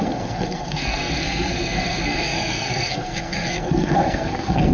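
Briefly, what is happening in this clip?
Scuba regulator breathing underwater.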